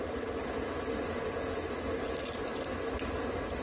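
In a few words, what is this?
clicks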